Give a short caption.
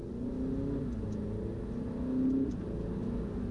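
Alfa Romeo Stelvio's 2.0-litre turbocharged four-cylinder petrol engine, heard from inside the cabin while driving, over road and tyre noise. Its pitch rises several times under acceleration and drops back as the automatic gearbox shifts up.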